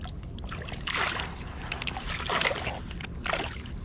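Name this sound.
water splashing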